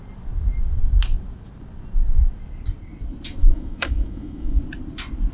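Fresh bay leaves being snapped off a green sprig: about five or six sharp, separate clicks a second or so apart, over a low rumble.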